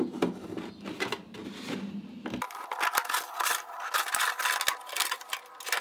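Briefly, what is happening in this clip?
Scissors cutting through a plastic milk jug.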